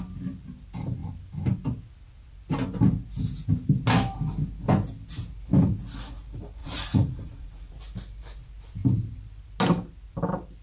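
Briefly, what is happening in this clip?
Steel lid of a rack-mount power supply case being slid and seated onto its chassis: metal scraping and rubbing with a series of knocks and clicks.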